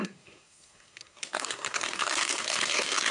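Crinkly plastic snack packaging crackling as it is handled, starting a little under one and a half seconds in and going on steadily.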